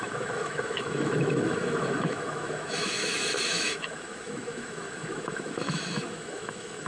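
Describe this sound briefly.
A scuba diver breathing through a regulator underwater.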